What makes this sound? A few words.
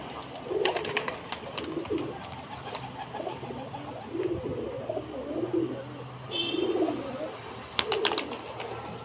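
pigeon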